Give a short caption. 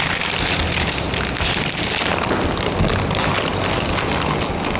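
Parchment paper crinkling and rustling quietly as gnocchi are lifted off a lined tray, with irregular small crackles and a few sharper ticks.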